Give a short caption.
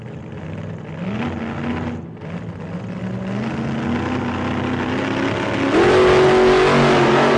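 Car engine accelerating hard. Its pitch climbs in steps with brief drops between, and it grows steadily louder.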